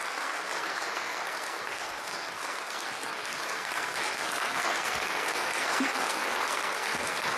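Congregation applauding with steady clapping that grows a little louder about halfway through.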